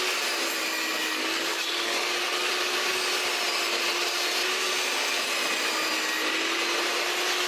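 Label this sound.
table saw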